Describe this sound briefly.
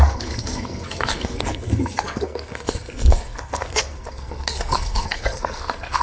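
Golden retriever chewing and biting into soft red jelly and licking its lips.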